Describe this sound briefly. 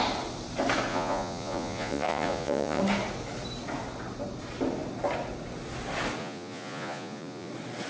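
Fabric rustling and strap handling, with scattered knocks and taps, as two janggu hourglass drums are hurriedly strapped on.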